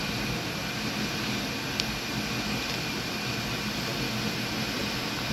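Steady low hum and hiss of background room noise, with one faint tick about one and a half seconds in.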